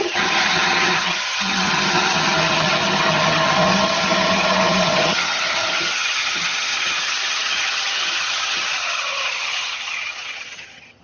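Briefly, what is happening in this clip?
Corded electric angle grinder fitted with a chainsaw attachment, running at full speed and cutting into a wooden bench.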